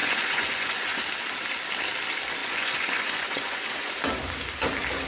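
Molten sugar caramel in a saucepan sizzling and bubbling steadily where cold water has just been poured onto it. About four seconds in there is a single sharp knock.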